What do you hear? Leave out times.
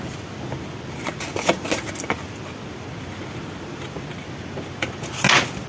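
Scissors snipping through patterned scrap paper.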